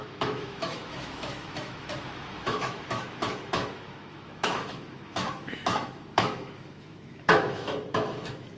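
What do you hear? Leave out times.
Irregular sharp knocks and clinks of metal cookware: the künefe pan and a utensil being handled on the stove.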